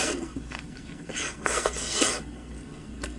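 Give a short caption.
Close-up eating sounds of a Subway flatbread sandwich being bitten and chewed: many small wet mouth clicks throughout, with a few louder, noisier bursts.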